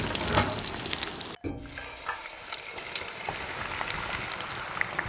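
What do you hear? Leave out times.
Sizzling and crackling in a small saucepan on the stove as ingredients are tipped into the hot liquid.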